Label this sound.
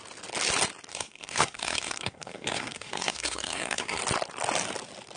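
plastic bag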